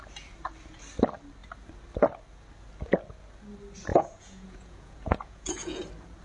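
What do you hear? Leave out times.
Drinking through a plastic straw.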